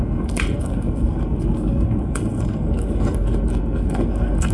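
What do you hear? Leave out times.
Close-miked eating.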